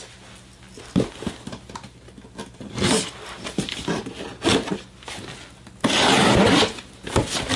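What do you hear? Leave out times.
A large cardboard box being unpacked: tape torn and flaps pulled open.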